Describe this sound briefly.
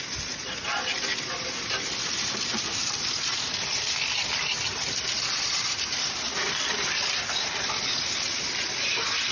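Garden hose spray nozzle shooting a jet of water onto a car's engine bay: a steady hiss of spray spattering off the engine and surrounding parts.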